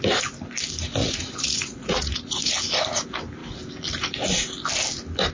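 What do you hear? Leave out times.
Close-miked eating sounds: fingers mixing rice and curry, a spoonful of sauce, and chewing and mouth smacks, heard as many short wet clicks.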